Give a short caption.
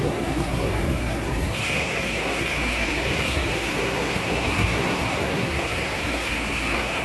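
Belanger/MacNeil car wash tunnel equipment running: water spraying and cloth brushes spinning against a car, a steady rushing noise with a faint hum.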